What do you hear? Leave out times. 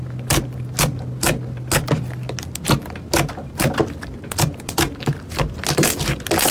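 Fingers pressing and squeezing slime, giving a string of sharp pops and clicks as trapped air bursts, irregular and sometimes in quick runs, over a low steady hum.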